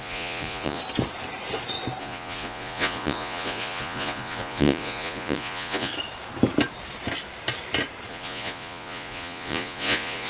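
A knotted cotton bandana bundle being untied and opened by hand: cloth rustling with scattered light knocks and clicks as the packed contents shift, a tin can among them.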